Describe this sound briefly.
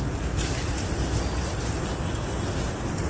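Steady low outdoor rumble, with a few faint short clicks scattered through it.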